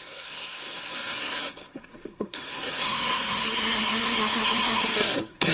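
Cordless drill-driver driving a wood screw into the end grain of a pine board without a countersink: the motor runs, breaks off briefly about two seconds in, then runs louder under load for a couple of seconds, its whine sagging as the screw seats before it stops. A few short trigger bursts follow near the end.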